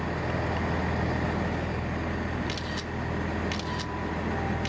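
Steady low hum of a South Western Railway Class 444 electric multiple unit standing at the platform, with a thin whine over it. Several short sharp clicks come in the second half, roughly in pairs.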